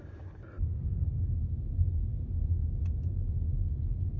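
A steady low rumble that starts suddenly about a second in, after a short stretch of quieter windy hiss.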